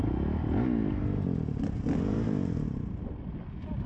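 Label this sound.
dirt bike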